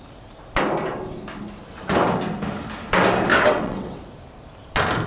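Thin Galvalume sheet-steel roofing panels being lifted, flexed and set down on a steel truck bed: about four sharp metallic clatters and scrapes, each fading over about a second.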